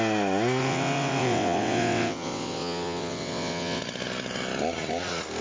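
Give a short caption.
Two-stroke chainsaw cutting the base of a standing tree to fell it, its engine pitch rising and falling under load.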